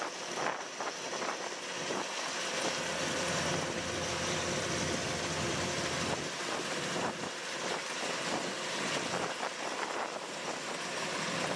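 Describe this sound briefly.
Kubota DC-105X crawler rice combine harvester running steadily as it cuts and threshes, its diesel engine mixed with the rattle of the harvesting machinery.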